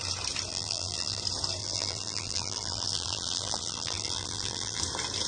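Heavy downpour of rain falling, a steady even hiss with no breaks.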